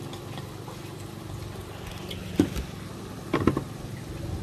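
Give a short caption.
A metal spoon clinks sharply against a ceramic bowl a few times while someone eats.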